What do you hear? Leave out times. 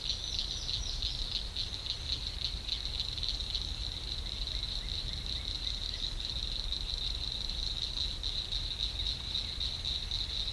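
Steady chorus of calling insects: one continuous high-pitched trill.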